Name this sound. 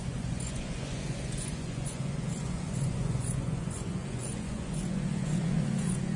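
ratchet wrench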